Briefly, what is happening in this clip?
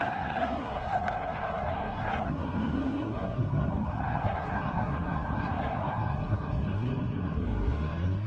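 Fox-body Ford Mustang drifting: the engine revs up and down again and again through the slides while the tyres squeal on the asphalt.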